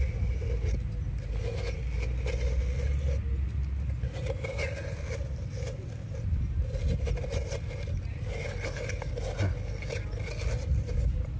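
Metal spoon scraping watermelon flesh out of the rind in repeated strokes, over a steady low rumble.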